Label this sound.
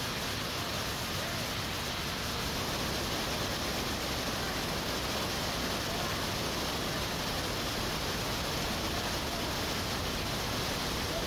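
stream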